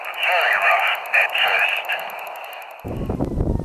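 A marine weather forecast heard through a small radio speaker: a thin, tinny voice over a fast regular ticking in the hiss. It cuts off about three seconds in, giving way to wind buffeting the microphone.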